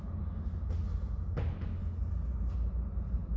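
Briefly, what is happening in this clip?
Steady low rumble with a person's heavy breathing between exertions, and a few short knocks, the last as he kicks up into a handstand against the wall.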